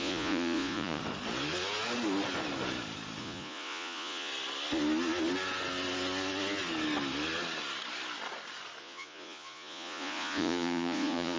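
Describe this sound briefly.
GasGas motocross bike's engine revving up and down hard as the rider accelerates and shuts off, over wind rush on the helmet camera.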